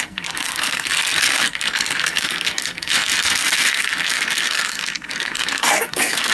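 Christmas gift wrapping paper crinkling and rustling as a present is handled and pulled at, in irregular bursts that keep going.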